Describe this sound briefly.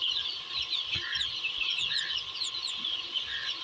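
A large flock of young chicks peeping constantly in a dense, high-pitched chorus, with scattered lower clucks from older chickens.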